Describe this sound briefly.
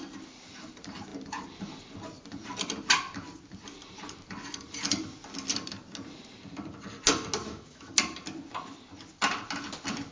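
Metal parts and hand tools being worked on a drill press: a wrench tightening the clamp around the quill and a mortising chisel and bit being fitted up to the chuck, heard as scattered clicks, clinks and scrapes.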